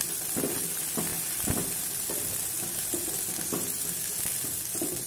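Chopped onions and chillies sizzling in hot tempering oil in a metal pot, stirred with a wooden spatula that knocks and scrapes against the pot several times.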